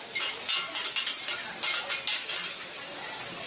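Mee goreng being stir-fried in a wok: a metal spatula scrapes and tosses against the wok in quick repeated strokes, about two or three a second, over a steady sizzle.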